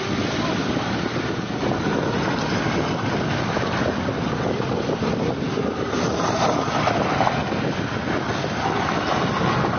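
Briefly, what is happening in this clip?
Off-road jeep driving slowly over a rough gravel track: a steady low rushing noise of engine and tyres on loose stones, with wind buffeting the microphone.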